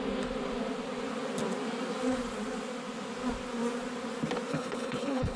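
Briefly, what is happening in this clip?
A swarm of honey bees buzzing in a steady drone as they are brushed into a hive box.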